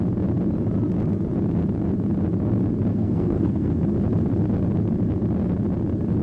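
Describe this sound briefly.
Boeing 737-800's CFM56 jet engines at takeoff thrust, heard inside the cabin as a loud, steady low rumble mixed with runway noise while the airliner accelerates down the runway.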